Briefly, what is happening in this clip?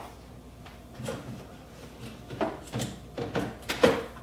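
Refrigerator door opened and glass jars and bottles handled, a string of short knocks and light clinks.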